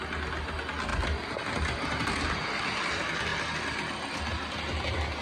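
HO-scale Athearn SD45T-2 model diesel locomotive running along the track: the steady whirr of its electric motor and gear drive, with a few light clicks from the wheels on the rails.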